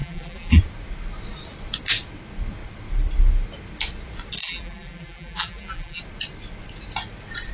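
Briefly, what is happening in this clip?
Scattered sharp clicks and taps of a smartphone's plastic and metal parts being handled by hand.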